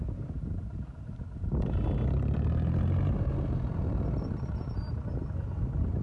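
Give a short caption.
Sonalika tractor's diesel engine running as it tows a loaded trolley along a farm track.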